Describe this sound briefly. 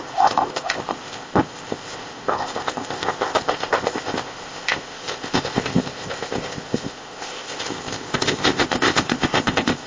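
Steel parts of a Millers Falls No. 118 breast drill clicking and rattling as they are handled and the chuck is threaded onto the spindle.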